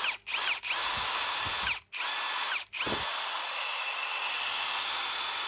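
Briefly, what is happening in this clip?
Milwaukee M18 cordless impact driver triggered with no load, its motor and gears whining in four runs separated by short stops, the pitch dropping and climbing again at each stop and restart.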